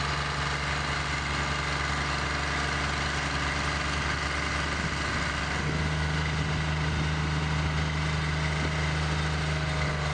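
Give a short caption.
An engine idling steadily, with a steady higher whine over it, running the hydraulic casing jacks as they pull stuck wellhead slips. The sound dips briefly about half-way through.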